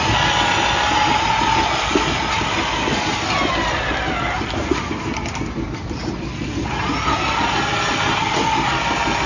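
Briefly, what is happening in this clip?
Milking-parlour machinery running.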